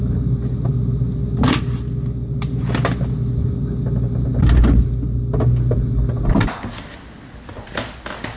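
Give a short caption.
Kitchen sounds.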